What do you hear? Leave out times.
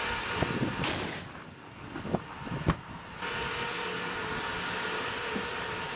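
Abrams tanks firing their main guns.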